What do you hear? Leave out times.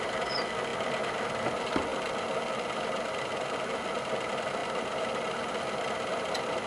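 Milling machine spindle running steadily with a countersink, cutting the centre holes of aluminium parts in turn, with a couple of faint clicks.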